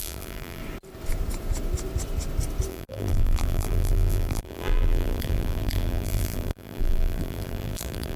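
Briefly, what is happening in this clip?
Scattered sharp clicks and snaps from a smartphone's plastic frame and parts being pressed and handled by fingers and tweezers.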